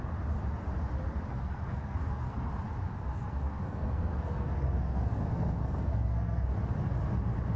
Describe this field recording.
ambience nature vs. the new S2 motorway